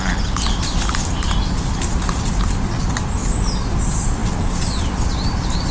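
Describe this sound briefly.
Coyote pups moving about on dry fallen leaves: scattered crunches and clicks over a steady low rumble.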